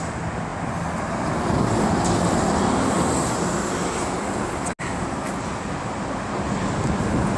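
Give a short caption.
Articulated trolleybus driving on the street, heard as a steady rush of tyre and road noise that swells as it comes close.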